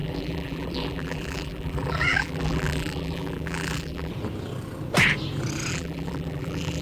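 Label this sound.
cat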